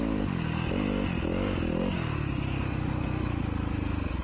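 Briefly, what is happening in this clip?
Yamaha YZ250F dirt bike's four-stroke single-cylinder engine running close up under the rider, revving up and falling back again and again as he rides.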